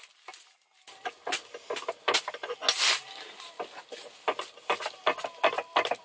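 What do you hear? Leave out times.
Prentiss No. 90 bench vise being handled and fitted back together on bubble wrap: a quick irregular run of short metal knocks and clicks.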